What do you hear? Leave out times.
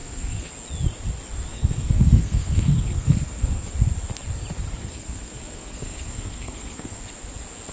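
A steady, high-pitched chorus of insects chirring.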